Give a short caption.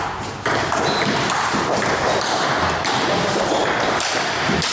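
Table tennis rallies: the ball clicking back and forth off the paddles and the tabletop in quick, irregular ticks, in several bursts of play with short pauses between points.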